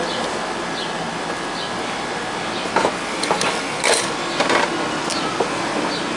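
Steady faint hiss, broken about two and a half to four and a half seconds in by a handful of sharp clicks and taps, the loudest about three and a half seconds in. These are a soldering iron and small tools being handled and set down at a workbench after soldering an LED backlight strip.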